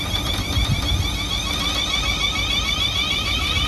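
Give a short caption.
South Western Railway electric multiple unit running past on the track.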